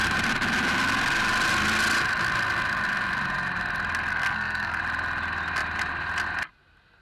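Yamaha XT225's single-cylinder four-stroke engine running while the bike is ridden, mixed with loud wind rushing over the wheel-mounted microphone. The sound comes in sharply just after the start and cuts off abruptly near the end.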